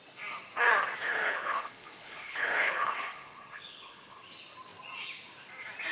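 Proboscis monkeys giving short calls that fall in pitch: a pair about half a second in, another around two and a half seconds in, and one near the end. A steady high-pitched drone of jungle insects runs underneath.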